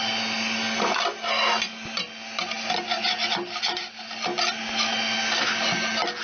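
A metal scraper blade scraping and clicking against a 3D printer's print bed in irregular strokes, prying the printed plastic parts loose; the scraping starts about half a second in, after a steady hum.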